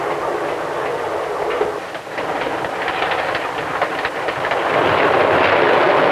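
Passenger train running on the rails, its wheels clicking over the rail joints, growing louder about five seconds in.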